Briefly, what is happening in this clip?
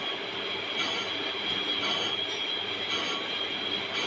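Lathe-mounted tool-post grinder running against the flights of a plastic injection-molding machine screw: its motor and spinning abrasive wheel give a steady high whine over a lower hum.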